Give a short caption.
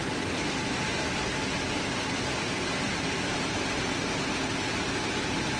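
WashTec SoftCare2Pro gantry car wash's blower dryer running: a steady, even rush of air with no breaks.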